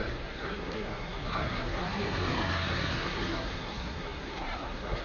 Xin 3rd Rd., Zhongzheng Dist., Keelung City - Old Quarter
Old Quarter, Breakfast shop, Rainy day, Traffic sound, Binaural recordings, Sony PCM D100+ Soundman OKM II